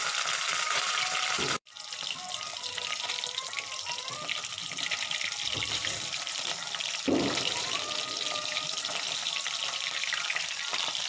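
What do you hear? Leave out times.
Two whole common carp sizzling in hot oil in a pan: a steady, crackling frying hiss.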